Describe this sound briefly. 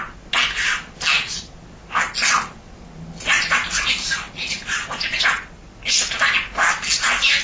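Pet budgerigar chattering: a fast, unbroken run of short, high, scratchy syllables, the babbling of a talking budgie.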